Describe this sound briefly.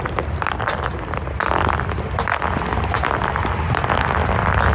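Glass bottles being crushed and broken: a run of irregular sharp cracks and clinks.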